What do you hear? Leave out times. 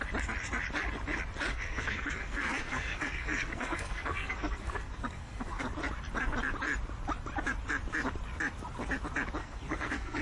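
A flock of ducks quacking, with many short quacks overlapping in a busy chatter.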